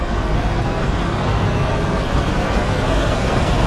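Steady road and wind noise of a car moving along a road, heard from inside the vehicle.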